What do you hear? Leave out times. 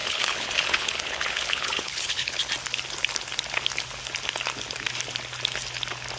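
Crumb-coated fish steaks deep-frying in a wok of hot oil.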